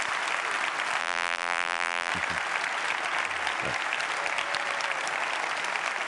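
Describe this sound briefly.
A large audience applauding steadily and at length.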